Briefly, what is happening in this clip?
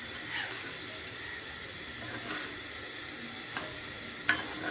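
Kalojam (milk-powder dough balls) sizzling steadily in hot oil in a black karai. A metal spatula scrapes and clicks against the pan now and then as the balls are turned.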